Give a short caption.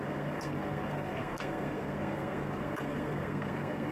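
Close-miked chewing and mouth sounds of a person eating rice with macaroni and lentils by hand.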